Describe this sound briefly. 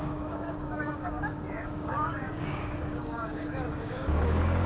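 Bridge-side ambience: a steady hum with faint distant voices.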